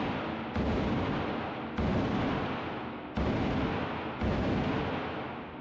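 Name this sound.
gunshot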